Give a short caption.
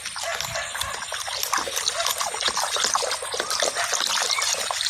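A metal rod stirring a thick, wet powder paste in a bucket: a faint, continuous wet slosh and squelch, broken by many small clicks and knocks as the rod works through the paste and touches the bucket.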